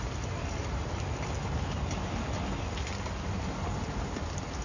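Egg and oysters frying in hot oil in a pan: a steady sizzling hiss with a few faint crackles.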